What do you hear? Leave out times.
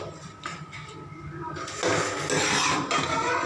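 Steel ladle scraping and scooping curry in an aluminium cooking pot.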